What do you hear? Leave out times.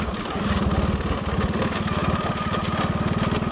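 Motorcycle engine running while riding along.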